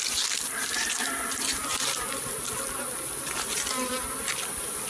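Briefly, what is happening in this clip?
Honeybees buzzing steadily around an open hive being worked. A few sharp clicks and knocks break in.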